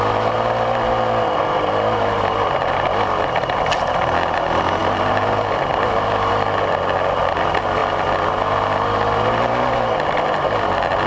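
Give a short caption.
Yamaha WR450F's four-stroke single-cylinder engine running under load on a dirt trail, its note rising and falling with the throttle, heard close up from the riding bike.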